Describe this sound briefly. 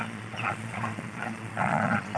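A dog growling in short bursts while gripping and tugging a decoy's padded bite sleeve in protection training.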